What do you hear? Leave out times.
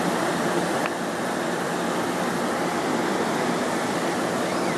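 Steady hum and fan rush of a Pacific Surfliner bilevel passenger car's air-conditioning equipment behind its louvred side grilles, with a low steady tone under it.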